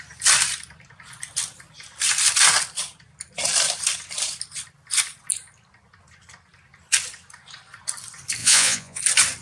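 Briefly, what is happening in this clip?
Dry fallen leaves crunching and rustling in short, irregular bursts.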